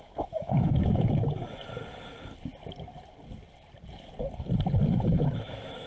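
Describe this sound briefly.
A bubbling, gurgling rush of water heard through a submerged camera beside a boat hull.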